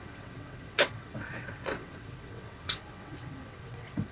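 A few faint, short clicks, about one a second, over a very quiet room.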